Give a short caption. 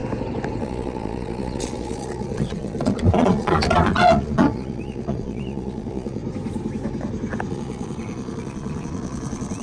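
A heavy truck's engine idling steadily.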